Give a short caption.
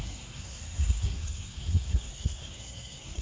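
Insects trilling steadily in woodland at dusk, two high unbroken tones under everything.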